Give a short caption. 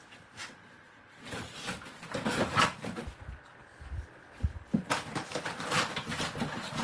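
Dachshund tearing and chewing a cardboard box among crumpled paper.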